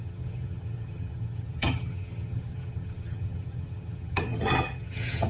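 A metal turner on a nonstick frying pan: one sharp clink about one and a half seconds in, then two short scrapes near the end as it is pushed against the pan. A faint steady low hum runs underneath.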